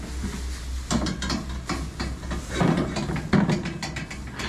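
Young calves being herded into a shed: an irregular run of knocks, clatter and rustling as they move about.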